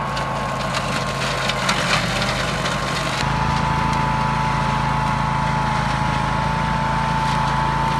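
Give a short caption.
Grillo Climber 10.27 AWD ride-on brush mower running steadily while its deck cuts through tall weeds and brush, with a few sharp cracks of woody stems being chopped. The engine note jumps abruptly a few times.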